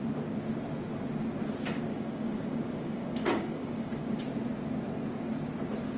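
Steady hum of room ventilation or equipment fans, with three short clicks or knocks, the loudest about three and a half seconds in.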